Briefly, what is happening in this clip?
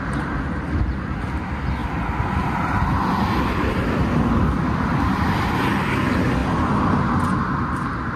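Road traffic.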